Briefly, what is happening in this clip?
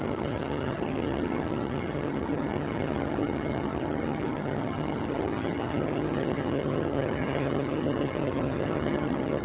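Steady, loud industrial noise of steel plant machinery running, with no distinct knocks or strokes.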